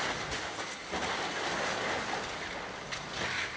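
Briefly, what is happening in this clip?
A stunt car's engine revving hard.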